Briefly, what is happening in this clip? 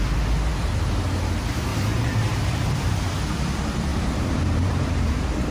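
Road traffic on a rain-wet city street: vehicle engines rumbling low, swelling as heavier vehicles pass, over a steady hiss of tyres on wet road.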